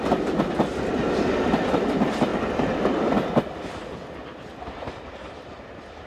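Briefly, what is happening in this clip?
Steam-hauled passenger train running past close by: the coaches' wheels clatter over the rail joints in a rapid clickety-clack under the locomotive's exhaust.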